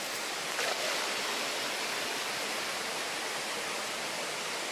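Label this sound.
background noise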